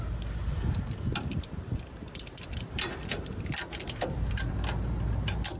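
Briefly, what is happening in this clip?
Pliers and metal suspension hardware clinking together while gripping a sway bar end link: a run of irregular sharp metallic clicks and rattles over a steady low rumble.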